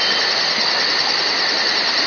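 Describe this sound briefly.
A steady insect chorus.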